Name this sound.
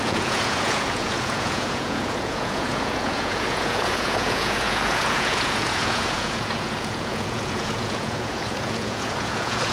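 waves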